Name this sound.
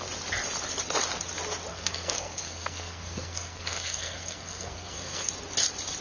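background noise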